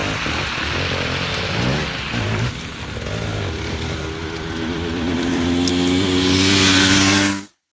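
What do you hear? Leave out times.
Dirt bike engines revving, the pitch rising and falling again and again.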